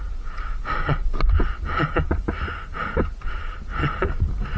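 Dirt-bike rider panting hard from exertion on a steep climb, about two breaths a second, over a steady low rumble. A sharp knock about a second in is the loudest sound.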